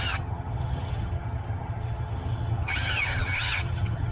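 Cordless drill driver in two short bursts, driving a screw through the arbour roof into the timber; its whine rises and falls in pitch with the trigger. One burst ends just after the start and another comes about three seconds in, over a steady low rumble.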